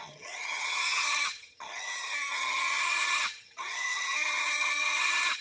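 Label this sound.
piglet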